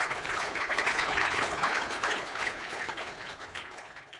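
Audience applauding, a dense clatter of many hands that fades out near the end and then cuts off.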